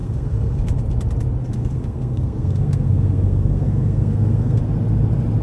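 A car driving along a road, heard from inside the cabin: a steady low rumble of engine and tyre noise.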